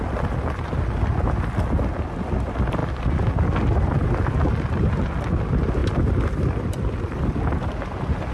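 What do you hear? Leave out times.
Wind rushing and buffeting over the microphone held out of a Jeep's window as it drives along a gravel road, with a deep rumble from the tyres on the gravel and scattered small clicks of stones.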